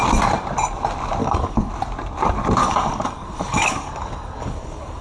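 Gloved hands rummaging through a cardboard box of paper-wrapped crystal glassware: crumpling packing paper and irregular knocks and clinks, a couple of them ringing briefly. The handling is busiest over the first four seconds and eases off near the end.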